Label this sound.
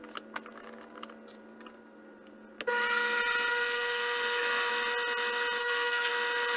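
lathe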